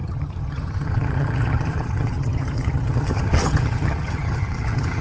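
Steady low drone of a fishing boat's engine running at sea, with a faint haze of wind and water over it. A single short click comes a little past halfway.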